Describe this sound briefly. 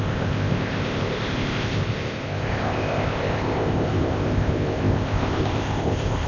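Off-road 4x4's engine running under load as it drives through deep mud ruts, its note rising and falling, with wind buffeting the roof-mounted microphone.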